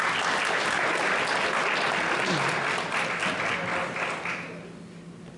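Audience applauding, the clapping starting just after the start and dying away about four and a half seconds in.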